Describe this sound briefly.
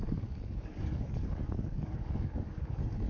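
Mountain bike riding fast over a dirt singletrack: steady wind buffeting the microphone, with tyre rumble and scattered knocks and rattles from the bike over bumps.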